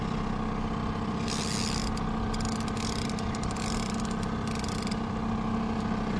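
A fishing reel being cranked, clicking rapidly for a few seconds starting about one and a half seconds in. Under it runs the steady drone of the boat's outboard motor at trolling speed.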